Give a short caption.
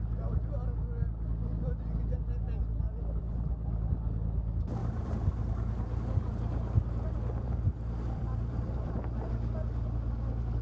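A boat's engine runs with a steady low drone under the rushing hiss of water churned up in its wake.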